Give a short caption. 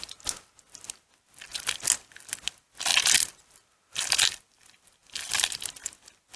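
Soaked, mushy bar soap squeezed, crumbled and pulled apart by hand.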